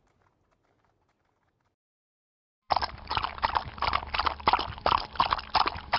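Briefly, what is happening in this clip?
Horse hoofbeats.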